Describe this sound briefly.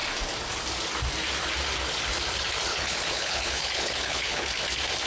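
Steady rush of falling water, as of a waterfall.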